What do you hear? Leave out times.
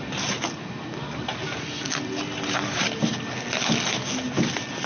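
Pages of a fabric sample book being turned and sheer drapery swatches handled.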